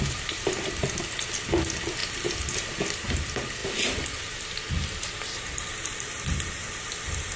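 Tadka of chopped onion, garlic and cumin frying in hot oil in an aluminium pressure cooker: a steady sizzle with small crackles. It is stirred now and then with a wooden spoon, giving soft scraping strokes.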